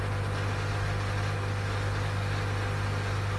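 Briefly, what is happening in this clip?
A steady low electrical hum with a faint hiss underneath: room tone.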